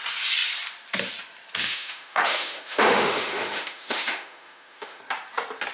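Things being handled and slid about on a desk: a sharp click at the start, then a series of short rubbing and scraping strokes, with a few light knocks and ticks near the end.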